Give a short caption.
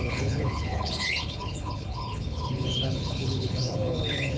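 Caged zebra doves calling: runs of soft coos with higher chirps over them.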